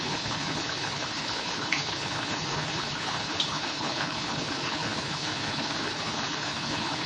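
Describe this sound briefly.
Masala vadai (chana dal fritters) deep-frying in hot oil in a pan: a steady bubbling sizzle, with a few faint pops and clicks.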